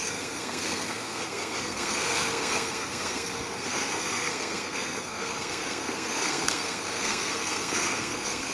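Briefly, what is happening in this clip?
Ground fountain firework spraying sparks: a steady rushing hiss that swells and eases at times.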